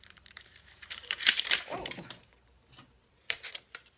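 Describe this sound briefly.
Plastic packaging crinkling and rustling as it is handled, in several brief bursts.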